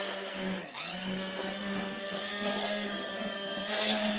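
Bamix hand blender with its disc attachment running in milk, whipping it into froth. It makes a steady high motor whine whose pitch dips briefly about a second in and then recovers.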